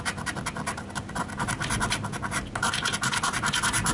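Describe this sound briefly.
A coin scratching the silver latex coating off a scratch card in rapid, repeated strokes.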